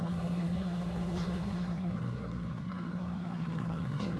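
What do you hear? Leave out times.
Subaru Sambar kei truck engine idling steadily and loudly just after start-up, through a newly welded side exhaust with a Harley-Davidson muffler. The new exhaust still has a couple of leaks.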